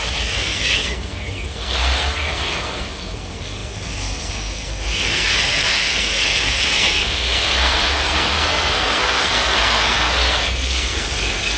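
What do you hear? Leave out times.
Wind gusting through garden plants.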